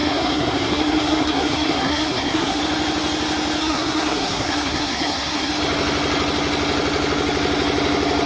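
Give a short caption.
Sawmill band saw running and ripping a wooden plank, a loud steady machine noise.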